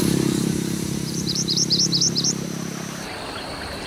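A small bird chirping a quick run of short high notes for about a second, over a low steady hum that fades and stops near the end.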